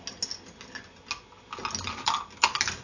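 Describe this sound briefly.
K'nex ball machine running: plastic balls clicking and clattering along plastic tracks and gear elements in irregular bursts of small knocks, with quieter stretches between.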